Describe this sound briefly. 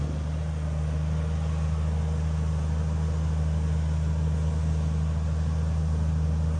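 Volvo D12 inline-six diesel of a heavy water truck running under load.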